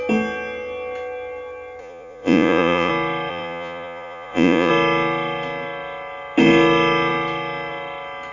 Sound effects > Other mechanisms, engines, machines
CLOCKChim-Samsung Galaxy Smartphone, CU Grandfather Clock Chimes, Strikes 12 O' Clock Nicholas Judy TDC
A grandfather clock chiming and striking 12 o' clock.
12, chime, clock, grandfather, grandfather-clock, Phone-recording, strike, westminster